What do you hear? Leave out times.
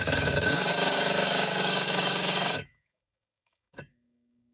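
Nictemaw portable washing machine's motor running the agitator in a tub of water.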